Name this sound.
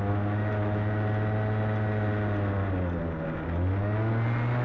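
scooter engine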